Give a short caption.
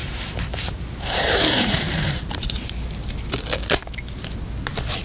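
Washi tape being pulled off its roll and torn.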